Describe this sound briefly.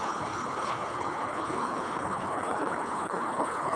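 Steady jet engine noise from narrow-body airliners.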